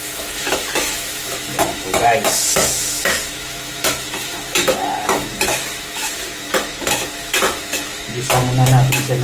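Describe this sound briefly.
Stainless steel ladle knocking and scraping against a metal pot while it stirs and breaks up minced beef being sautéed, with a faint sizzle underneath. The knocks come quickly and irregularly.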